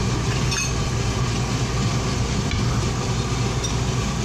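Kimchi stew cooking in a frying pan on a gas stove: a steady hiss with a low hum, a few light clicks, and an orange plastic ladle stirring the stew near the end.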